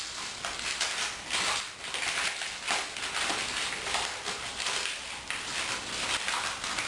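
Crinkly wrapping rustling and crackling as a package is unwrapped by hand.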